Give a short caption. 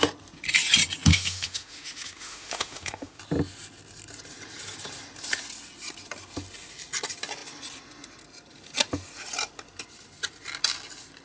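Snap-off craft knife cutting printed card along an aluminium ruler on a cutting mat: irregular short scraping strokes with sharp clicks and clinks of the metal ruler being shifted.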